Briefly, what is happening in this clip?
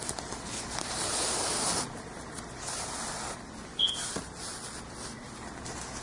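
Soft rustling and rubbing of hands handling a crocheted yarn hat while stitching black thread through it.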